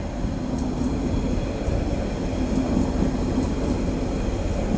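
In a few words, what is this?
train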